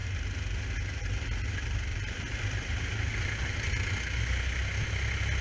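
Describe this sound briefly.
Racing kart's engine running hard as the kart laps the circuit, its note rising and falling gently through the lap.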